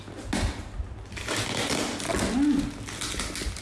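A knife cutting and tearing plastic wrap and packing tape on a cardboard parcel: crinkling and scraping in quick strokes, with a sharp knock about half a second in.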